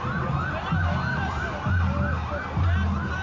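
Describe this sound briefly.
Police siren in a fast yelp.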